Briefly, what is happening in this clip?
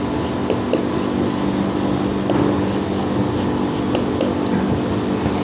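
Marker pen writing on a whiteboard: a run of short, faint strokes with a few light taps, over a low steady hum.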